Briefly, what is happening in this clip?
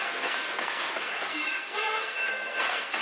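Loaded coal hopper cars rolling past over a grade crossing: a steady clatter of steel wheels clicking over rail joints, with a steady high squeal of wheels against rail held throughout.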